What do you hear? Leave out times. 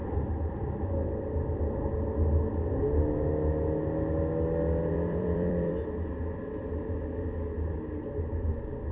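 Volkswagen Golf GTI engine and road noise heard from inside the cabin at track speed.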